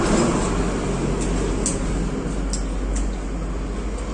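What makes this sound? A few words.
background noise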